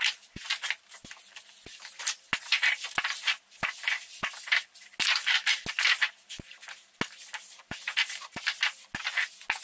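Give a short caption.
Pages of a glossy paper sticker book being turned and handled: quiet, irregular paper rustles, crinkles and small clicks.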